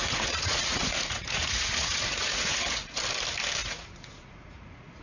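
Strips of small plastic bags of diamond-painting drills crinkling as they are handled and shuffled through, stopping about four seconds in.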